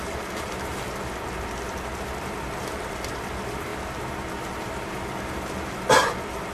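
Fish fillets sizzling on aluminium foil as they grill, a steady rain-like hiss. Two short, louder sounds come about a second apart near the end.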